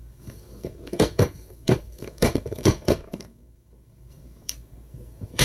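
A pink plastic surprise-toy ball is being forced open by hand. It gives a quick run of about seven sharp plastic clicks and knocks over two seconds, then a crackling rustle near the end.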